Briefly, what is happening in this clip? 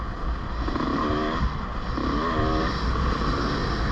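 Off-road race engine running hard, revving up and down, with a steady rush of noise over the microphone.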